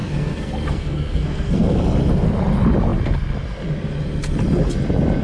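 Wind rumbling on the microphone aboard a small fishing boat at sea, a steady low buffeting, with two faint clicks near the end.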